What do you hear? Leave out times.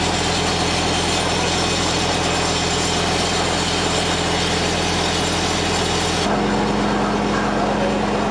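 Water spraying hard from a fire truck's hose to make artificial rain, over a steady engine hum.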